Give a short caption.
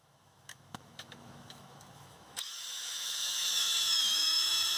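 Cordless drill with a self-centering bit drilling pilot holes into a boat hull.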